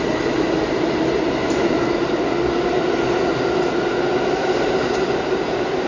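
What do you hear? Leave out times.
New York City subway train, R62A cars, at a station platform.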